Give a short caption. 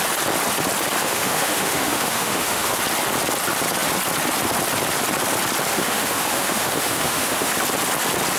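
Heavy downpour at the peak of an intense rain burst: a steady, dense hiss of rain hammering the ground and flooded basins, with stormwater rushing through them.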